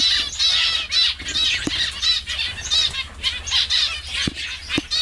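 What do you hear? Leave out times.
A mixed flock of aviary finches, zebra finches among them, keeping up a dense chatter of many overlapping short, high chirps, with wings fluttering and sharp little clicks as birds fly and land among the perches.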